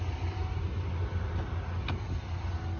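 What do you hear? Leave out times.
Steady low vehicle rumble.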